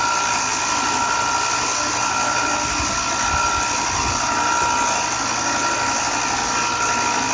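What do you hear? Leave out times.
Belt sander grinding a steel knife blade.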